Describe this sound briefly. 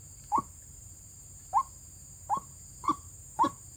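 White-breasted waterhen calling.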